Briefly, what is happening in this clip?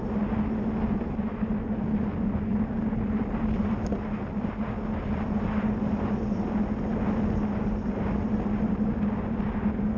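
Wind rushing over the microphone of a camera on a road bike ridden at speed, over a steady low hum.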